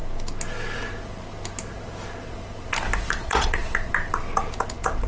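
Light clicking at a computer: a few scattered faint clicks, then a quick run of about ten sharper clicks about halfway through.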